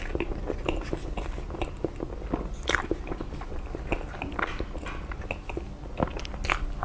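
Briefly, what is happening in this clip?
Close-up chewing and biting of a soft matcha crepe layer cake: irregular mouth clicks and smacks, with a few louder bites spaced through.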